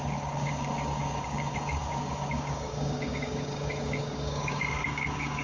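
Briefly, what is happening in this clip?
Home-built pulse motor running: its spinning rotor and pulsed coils give a steady hum with a high whine that fades in and out, and a rapid buzzing chatter of ticks that comes and goes.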